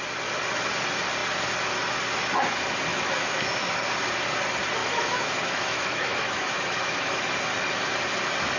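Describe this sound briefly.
Stick vacuum cleaner running steadily with a high whine, and a golden retriever puppy barking at it.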